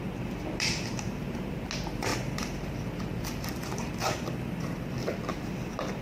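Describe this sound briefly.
Fingers peeling the wrapper off an ice cream cone: sparse, faint sharp clicks and crinkles.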